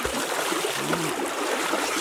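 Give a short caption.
Shallow, fast river water rushing and gurgling over the bed, with intermittent splashing from a person wading and groping along the bottom by hand.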